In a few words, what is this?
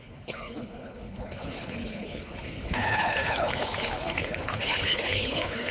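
singer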